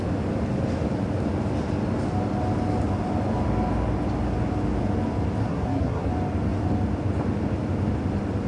recording @ 3:20 in the morning in maadi / cairo egypt -> two neumann km 184 + sounddevice 722
1 May 2012, 17:36